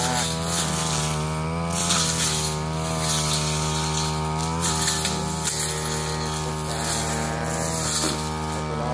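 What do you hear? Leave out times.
Backpack brush cutter's small petrol engine running throughout, its pitch rising and falling again and again as the blade is swung through grass and ferns, with frequent sharp ticks.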